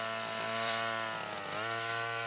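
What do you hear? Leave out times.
Backpack brush cutter engine running at high speed while its cutting head clears grass down to the soil.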